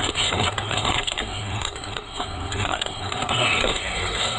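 Rustling and irregular light clicks as an upside-down tomato planter's wire hanger is handled and worked onto a metal hook.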